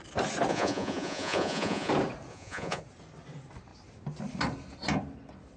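The slide-out combined air-conditioning and hydraulic cooler core of a MacDon M205 windrower being pushed back in: a scraping slide ending in two loud metal knocks as it seats. A few seconds later the latch at its edge is worked, giving two more sharp knocks.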